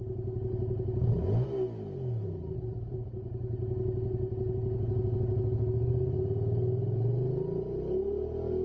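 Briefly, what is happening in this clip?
Yamaha MT-07's 689 cc parallel-twin engine revved on a stand. It first runs through the standard silencer.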